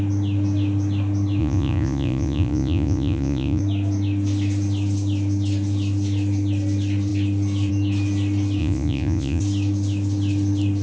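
A rapid, even run of short high chirps, each falling slightly in pitch, about three a second, over a steady low hum. A faint rustle joins from about three and a half seconds in.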